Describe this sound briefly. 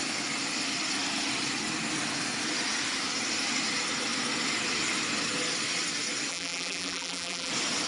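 Electric walk-behind floor grinder dry-grinding bare concrete.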